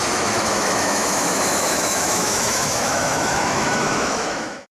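Jet airliner flying low overhead: steady engine noise with a high whine, cut off suddenly about four and a half seconds in.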